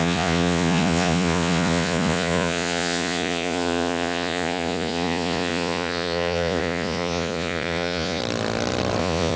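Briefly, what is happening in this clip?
Motocross dirt bike engines running on the track, the pitch rising and falling again and again as the riders work the throttle through the jumps and turns.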